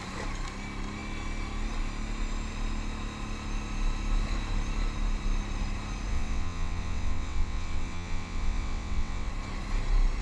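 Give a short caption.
Can-Am Outlander ATV engine running under way on a gravel road, its pitch rising and falling as the throttle changes, over a constant low rumble.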